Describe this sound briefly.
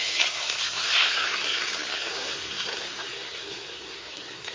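Water poured into a hot pan of fried tilapia, tomato and onion, sizzling and splashing as it hits the hot oil; the sizzle dies away gradually as the water fills the pan.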